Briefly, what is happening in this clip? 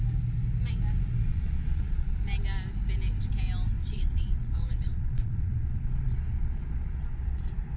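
Steady road and engine rumble inside a moving van's cabin, loud and low.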